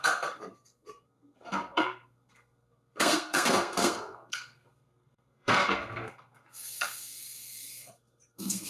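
Kitchen clatter: pans and utensils being picked up and set down, a series of knocks and clanks with one sharp clank about five and a half seconds in, then a short hiss.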